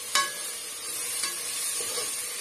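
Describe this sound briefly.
Onion-tomato masala with chilli powder and salt sizzling as it is stirred and sautéed with a metal spoon in a nonstick pot.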